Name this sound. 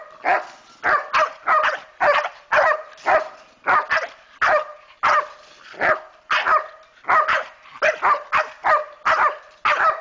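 dog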